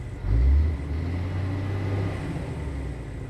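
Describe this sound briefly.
Scania R truck's diesel engine heard from inside the cab, revved up from idle several times in short surges.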